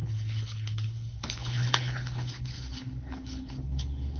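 Thin Bible pages being leafed through, with faint paper rustles and soft clicks, over a steady low hum.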